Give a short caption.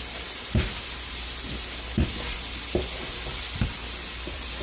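Wooden rolling pin rolling out puff pastry on a granite countertop.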